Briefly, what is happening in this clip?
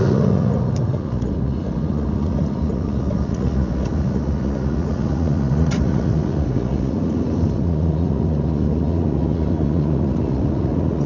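Car engine and road noise heard from inside the cabin while driving.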